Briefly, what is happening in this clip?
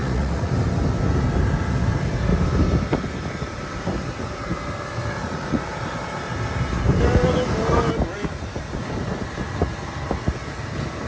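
Yamaha 200 outboard motor running as the boat travels at speed, with wind blowing across the microphone.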